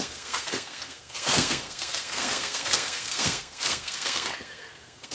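Footsteps and handling noises as a plastic-wrapped pack of toilet paper is carried across a small room and set on a shelf: a run of irregular rustles and knocks, the loudest about one and a half seconds in.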